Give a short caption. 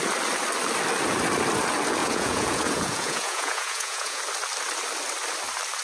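Heavy downpour: a dense, steady hiss of rain pouring down and striking the surfaces around, with a low rumble that comes and goes beneath it.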